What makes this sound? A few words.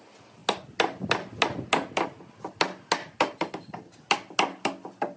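hammer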